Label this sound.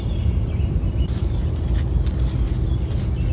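paper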